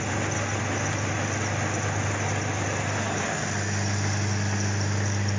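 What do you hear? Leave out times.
Electric atta chakki (stone flour mill) running steadily: a deep hum with a faint high whine over it.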